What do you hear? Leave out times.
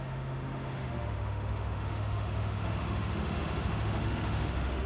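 Diesel engine of a large multi-axle AR-1200M mobile crane truck driving past, growing louder as it approaches.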